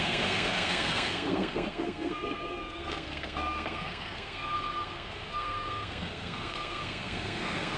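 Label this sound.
snowplow truck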